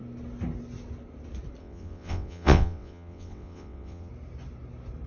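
A few knocks and rustles over a steady low hum, the loudest a heavy thump nearly two and a half seconds in.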